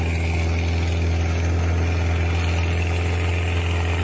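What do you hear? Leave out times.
Engine of a wooden motor river boat running steadily under way, with water rushing along the hull.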